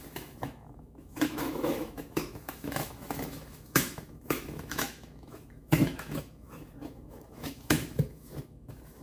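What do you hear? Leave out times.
Cardboard shipping box and its packaging handled and opened by hand: irregular knocks, clicks, rustling and scraping throughout.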